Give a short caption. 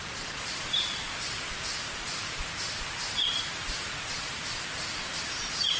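Forest ambience over a steady stream rush.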